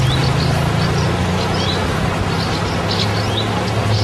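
Small birds chirping in short, high calls again and again, over a low steady hum.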